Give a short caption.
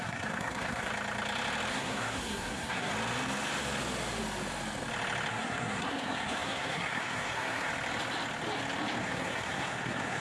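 John Deere 4105 tractor's three-cylinder turbo Yanmar diesel running as the tractor is driven.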